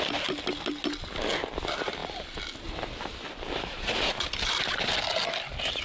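Gloved hands pulling fishing line up through an ice hole by hand after a bite on a tip-up, with gloves and jacket rustling and snow crunching under the kneeling fisherman. A cluster of sharp clicks comes in the first second.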